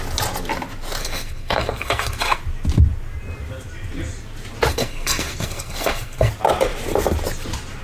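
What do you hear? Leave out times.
Cardboard trading-card boxes and packs being handled on a table: a series of short knocks and rustles.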